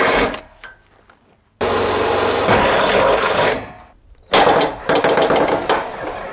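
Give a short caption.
Power tools running in a string of short bursts, broken by sudden cuts.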